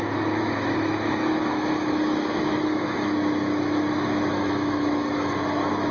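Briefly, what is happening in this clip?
Caterpillar Challenger MT765C rubber-tracked tractor's diesel engine running steadily under heavy load as it drags a weight-transfer pulling sled.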